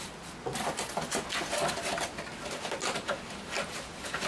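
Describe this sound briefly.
Cardboard box being handled: flaps rustling and scraping.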